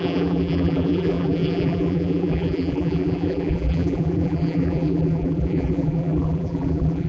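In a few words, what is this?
engine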